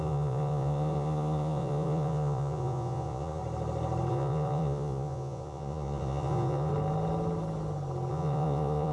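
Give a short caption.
1988 Oldsmobile 98 Regency Brougham's 3.8-litre V6 exhaust at the tailpipe.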